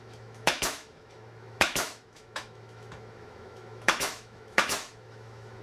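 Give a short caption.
Pneumatic nail gun firing fasteners into wooden bat-house partitions.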